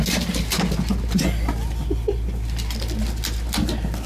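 Ferrets scrabbling and pattering through a flexible plastic tube and over carpet: a string of short, irregular scratchy scuffles, with a couple of brief soft pitched sounds among them.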